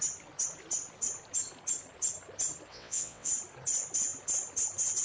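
Blue-crowned hanging parrot (serindit) calling: a rapid series of short, shrill, very high-pitched notes, about three a second, with a brief break about two and a half seconds in. Faint running water underneath.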